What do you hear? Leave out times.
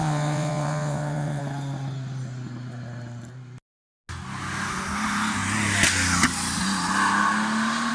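Historic rally cars at full throttle on a special stage, engines revving and rising and falling in pitch through gear changes as each car approaches and passes. The sound comes as three short takes, cut apart by two brief silences.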